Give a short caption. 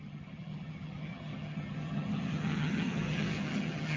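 Trucks passing on a highway one after another, their engine and tyre noise rising and fading as each goes by.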